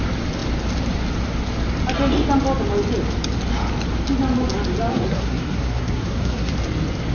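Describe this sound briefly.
Heavy rain falling steadily, with a low rumble of road traffic beneath it.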